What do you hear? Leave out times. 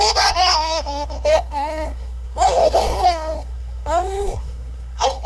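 Laughter, including a baby's, in loud repeated bursts over a steady low hum.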